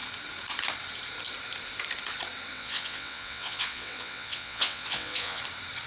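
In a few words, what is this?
card cases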